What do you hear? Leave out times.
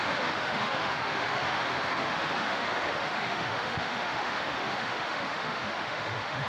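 Heavy rain pouring down in a steady, dense hiss that slowly eases a little in loudness.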